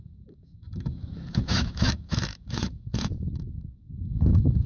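Socket tool turning the bolt on a metal solar panel mounting bracket: a run of about seven short scraping clicks starting about one and a half seconds in, followed near the end by low rumbling handling noise.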